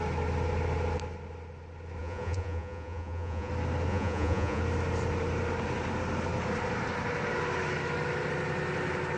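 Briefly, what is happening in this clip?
M1031 CUCV's 6.2-litre diesel V8 running steadily at governed speed, driving its PTO generator, which is putting out 60 Hz. Steady whining tones sit over the engine note.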